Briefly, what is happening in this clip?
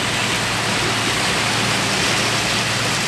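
Rushing of water and wind past a moving boat with its engine running, an even steady noise.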